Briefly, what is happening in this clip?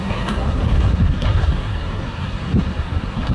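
Wind rumbling on the microphone.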